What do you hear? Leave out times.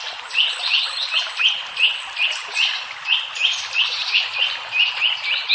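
Birds chirping.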